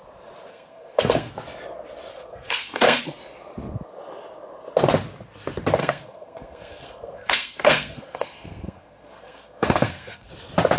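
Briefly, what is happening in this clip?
Skateboard on smooth concrete.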